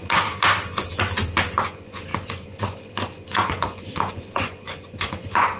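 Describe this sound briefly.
Kitchen knife mincing garlic on a wooden cutting board.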